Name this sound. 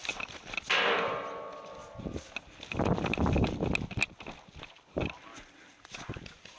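paintball marker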